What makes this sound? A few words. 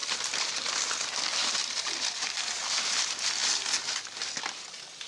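plastic bag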